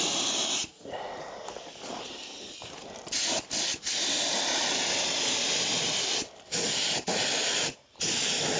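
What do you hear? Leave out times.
HVLP spray gun (DeVilbiss StartingLine with a 1.8 mm tip) hissing as it sprays high-build primer, the trigger pulled in passes.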